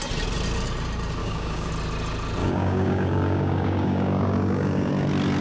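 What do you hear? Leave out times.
Tow-behind wood chipper running loud as dead branches are fed in and chipped, the engine note shifting and dipping as the wood goes through.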